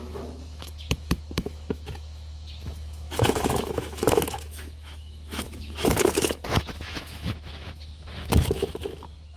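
Irregular scrapes, crackles and clicks of a cardboard shipping box handled close to the microphone, with rustling from the grass and guinea pigs packed inside, in short clusters about four, six and nearly eight and a half seconds in. A low steady hum runs underneath.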